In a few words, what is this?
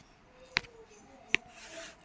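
touchscreen tap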